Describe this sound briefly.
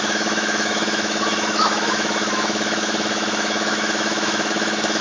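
Steady hiss of a gas brazing torch flame over a constant engine-like hum.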